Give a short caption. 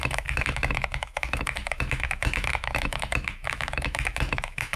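Fast, continuous typing on a TM680 mechanical keyboard with lubed KTT Strawberry linear switches and a polycarbonate plate.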